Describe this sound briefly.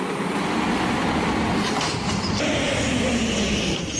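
Natural-gas automated side-loader garbage truck working its arm.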